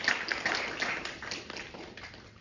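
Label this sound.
applause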